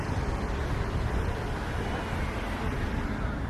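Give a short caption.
Steady city street ambience of road traffic passing, with a constant low rumble.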